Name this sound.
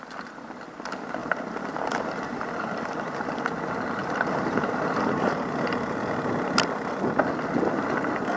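street ambience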